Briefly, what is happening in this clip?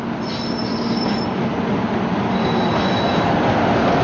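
Two Class 50 diesel locomotives with English Electric 16-cylinder engines, running together at the head of a train, growing steadily louder as they approach and pass close by.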